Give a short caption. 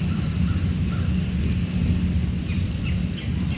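Birds chirping now and then over a steady low hum.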